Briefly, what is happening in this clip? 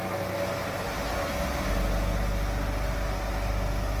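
Caterpillar CS-433C single-drum roller's diesel engine running steadily as the roller drives.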